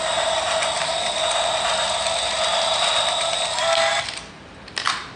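Toy train running with a steady mechanical whir and fine ticking, which stops about four seconds in with a click. A second sharp click comes about a second later.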